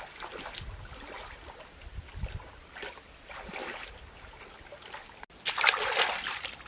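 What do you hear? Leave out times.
Muddy water splashing and sloshing as a person wades and gropes by hand in a shallow pond, in irregular bursts.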